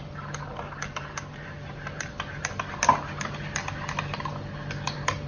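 Spoon clinking against the inside of a ceramic mug while a drink is stirred: a series of irregular light clicks, with louder knocks about three seconds in and near the end, over a steady low room hum.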